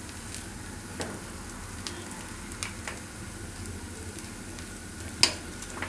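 Oil sizzling faintly and steadily under appe in a non-stick appe pan on a gas stove as they finish cooking. A few light clicks come from a steel knife touching the pan, the sharpest near the end.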